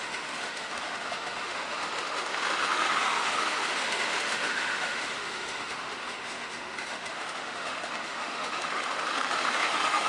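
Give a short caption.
Vintage Lionel Cannonball toy train running laps of a small loop of metal track.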